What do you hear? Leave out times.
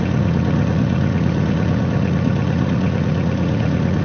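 Diesel engine of a Sherp all-terrain vehicle running steadily at low revs, an even, unchanging drone.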